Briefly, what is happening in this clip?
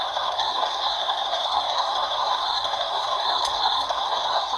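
ScaleART Mercedes Arocs RC truck's sound module playing a steady diesel idle through its small speaker.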